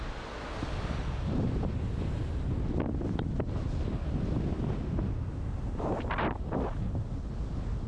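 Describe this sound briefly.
Wind buffeting a bike-mounted camera's microphone while riding in traffic, a steady rumble throughout.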